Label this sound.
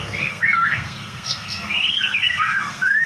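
songbird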